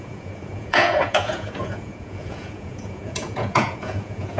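Hands working inside an open inkjet printer while fitting a screw: one sharp click about a second in, then scattered lighter clicks and taps of the screwdriver, screw and plastic printer parts.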